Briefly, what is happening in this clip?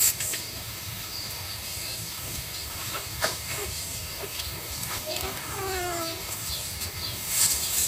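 Chickens clucking.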